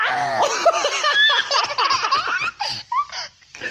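A young boy laughing hard in a long, loud fit that breaks off about three seconds in, then starts up again near the end.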